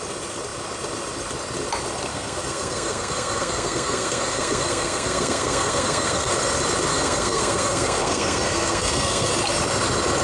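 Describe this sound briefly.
Stand mixer motor running steadily, its beater creaming butter, brown sugar and vanilla sugar; the sound grows gradually louder.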